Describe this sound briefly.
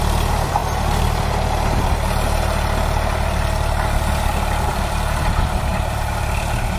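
Eicher 548 tractor's three-cylinder diesel engine running steadily under load while pulling a rotavator through the soil.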